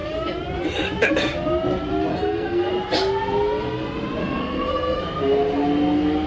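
Kintetsu 1420 series electric train's VVVF inverter and traction motors whining in several rising tones as the train accelerates, the pitch stepping to a new tone about five seconds in. Two sharp knocks come through, about one and three seconds in.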